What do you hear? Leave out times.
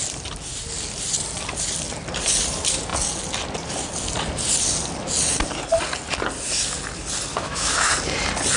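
Short straw hand broom sweeping sandy dirt and debris into a metal dustpan, in quick repeated brushing strokes with a few sharp knocks.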